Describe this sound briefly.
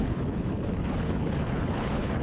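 Motorcycle engine running at a steady cruising speed under heavy wind rush on the microphone; the engine note holds nearly level throughout.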